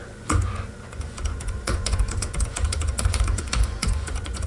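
Typing on a computer keyboard: irregular runs of keystrokes.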